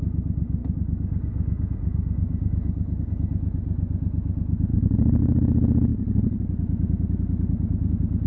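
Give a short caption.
Triumph Scrambler 1200 XC's parallel-twin engine slowing down from speed.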